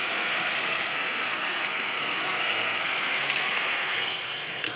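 Hot air rework station blowing a steady hiss at high airflow onto a phone board's metal RF shield to melt its solder. The airflow stops about three and a half seconds in, followed by a couple of light metallic clicks as the loosened shield is handled.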